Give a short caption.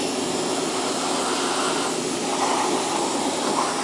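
Pressure washer spraying a dirt bike's underside, engine cases and skid plate in a steady hissing jet.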